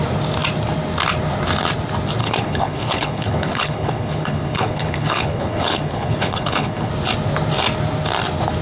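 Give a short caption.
The carbon-steel blade of an automatic knife shaving a wooden stick.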